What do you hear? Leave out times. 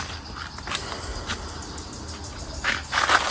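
Insects chirring steadily at a high pitch.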